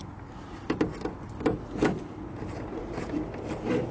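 Plastic speaker mounting ring being pressed into a car's front door speaker opening: a handful of sharp clicks and knocks as it is pushed onto the mounting clips, then lighter handling ticks.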